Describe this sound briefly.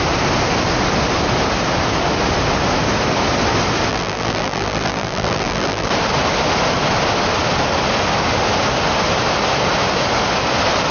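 Whitewater rapids of the Chenab River rushing over boulders: a steady, loud rush of water.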